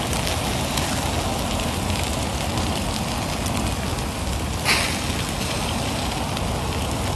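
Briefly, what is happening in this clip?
Pork sizzling over charcoal on a kettle grill: a steady hiss with scattered sharp crackles.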